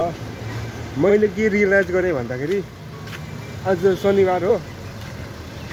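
A man talking to the camera in short phrases, over steady street traffic noise.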